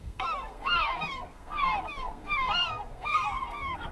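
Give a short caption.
A run of loud, repeated bird calls, harsh notes that rise and fall, which cut off abruptly.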